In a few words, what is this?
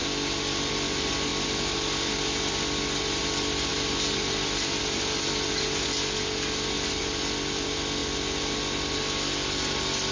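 hammer mill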